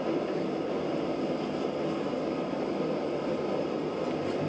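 Steady, even rushing noise of workshop machinery, with no hammer blows or clicks.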